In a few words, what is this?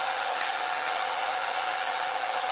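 spindle moulder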